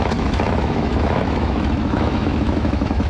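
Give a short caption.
Motorcycle engine running.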